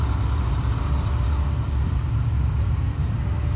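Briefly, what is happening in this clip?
Heavy trucks running with a steady low rumble.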